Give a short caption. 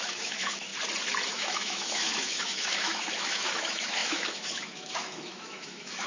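Water pouring steadily from a garden hose into a plastic tub.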